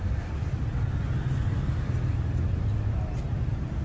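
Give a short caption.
City street traffic dominated by motorbikes and scooters running past, a steady low rumble of many small engines.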